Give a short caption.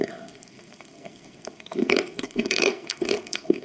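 Close-miked chewing and crunching of a thick cream mixed with crushed nut crumbs, in irregular bursts, with a metal spoon now and then clinking on a glass bowl.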